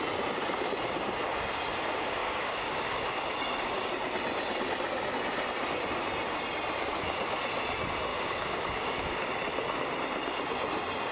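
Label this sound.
freight train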